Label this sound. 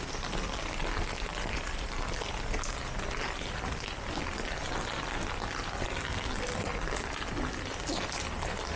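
rain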